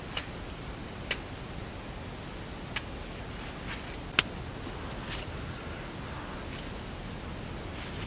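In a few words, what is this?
digging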